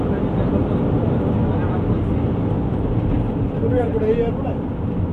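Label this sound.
vehicle interior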